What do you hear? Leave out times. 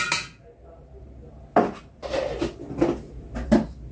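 A utensil clinking and scraping against a metal mixing bowl as margarine goes into the chapati flour: a couple of isolated knocks.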